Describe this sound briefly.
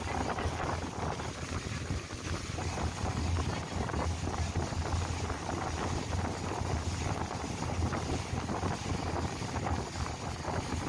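Long-tail boat's engine droning steadily under way, with wind buffeting the microphone.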